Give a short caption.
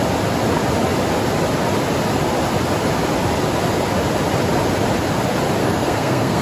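Waterfall: a steady, unchanging rush of falling water, fullest in the low and middle range, with no separate splashes or changes.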